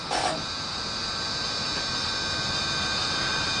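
Motorised go-to telescope mount slewing to a target: a steady electric motor hum and whine with several high steady tones, slowly getting a little louder. A brief rustle comes just after the start.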